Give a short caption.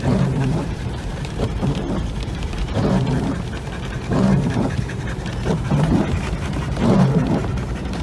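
An anxious dog panting hard inside a moving vehicle's cabin, in repeated heavy breaths over the steady low drone of the engine and tyres.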